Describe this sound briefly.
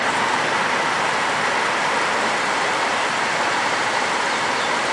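Steady background noise of a construction site amid city traffic: diesel machinery and road traffic running evenly.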